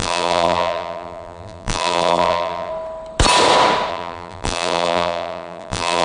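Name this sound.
pistol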